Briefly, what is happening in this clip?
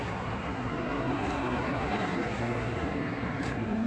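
Steady engine and tyre noise of a moving vehicle on a highway, heard from inside it.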